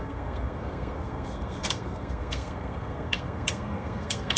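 A Phillips screwdriver driving a screw through a license plate into a metal bracket, giving a scattering of short, light clicks and ticks. Under them is a steady low rumble of wind on the microphone.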